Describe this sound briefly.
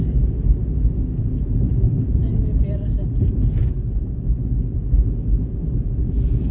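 Car cabin road noise.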